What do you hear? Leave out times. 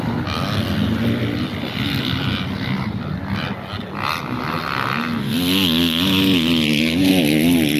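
Motocross dirt bike engines racing around a dirt track, revving up and down as the riders accelerate and shift, the pitch rising and falling again and again.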